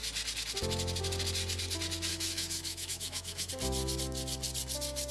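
Rapid back-and-forth hand scrubbing on the rusty steel blade of a butcher's meat cleaver, a fast, even rhythm of rasping strokes as the rust is scrubbed off.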